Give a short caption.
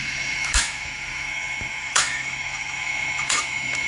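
The small motor of a Sony WM-F15 Walkman cassette player runs with a steady whine while driving nothing, because its rubber drive belt has, by the owner's reckoning, perished. Several sharp plastic clicks from the mechanism being handled are louder than the whine.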